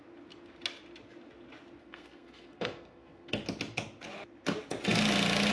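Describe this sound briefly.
Makita cordless drill/driver driving screws to mount a steel sub panel. It runs in several short bursts with clicks and clatter between them.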